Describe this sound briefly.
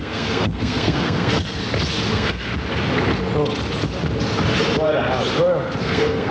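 Steady noisy hall background from an old camcorder microphone, with indistinct chatter from the spectators.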